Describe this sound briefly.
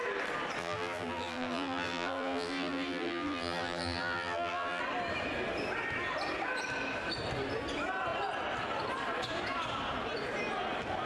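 A basketball being dribbled on a hardwood gym floor during live play, under a steady babble of crowd and player voices in a large gym.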